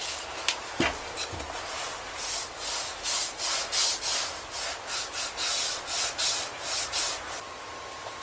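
Bristle brush stroked back and forth over a leather book cover, a faint rhythmic rubbing at about two strokes a second, with a light knock of the book just after half a second in; the brushing stops about seven and a half seconds in.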